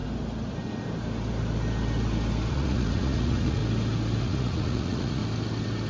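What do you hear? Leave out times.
1994 Jaguar XJ12's 6.0-litre V12 idling steadily and smooth as butter, its exhaust manifold-to-collector donut gaskets freshly replaced.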